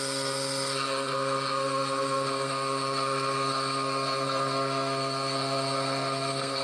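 Mooz desktop CNC router's spindle running with its bit engraving into timber: a steady motor whine. A brighter, hissier cutting noise joins about half a second in.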